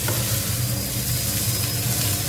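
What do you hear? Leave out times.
Fried rice sizzling in a nonstick wok as a spatula stirs and scrapes through it.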